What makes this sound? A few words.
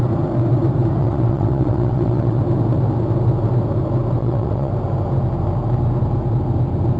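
rumble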